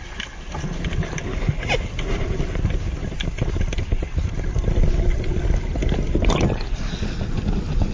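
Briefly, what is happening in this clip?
Underwater sound muffled by a GoPro's waterproof housing.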